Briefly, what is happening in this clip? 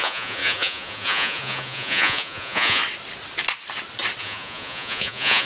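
About seven sharp smacks of hands striking, at uneven intervals, three of them much louder than the rest, amid shuffling and scuffing noise.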